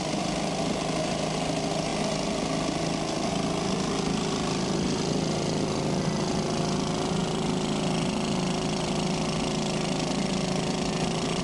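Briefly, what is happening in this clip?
1956 Riptide Fisherman two-stroke outboard motor running steadily in a test barrel of water.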